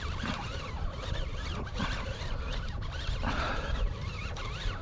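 Fishing reel being cranked in on a hooked fish, a whirring whine that rises and falls over and over with the turns of the handle, over a low rumble of wind on the microphone.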